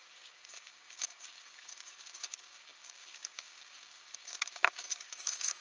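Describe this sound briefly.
Crinkly rustling of metallic plastic deco mesh being bunched and twisted into bubbles on a wire wreath frame, with scattered light clicks.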